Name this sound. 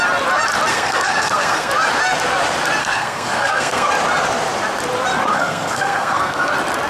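goose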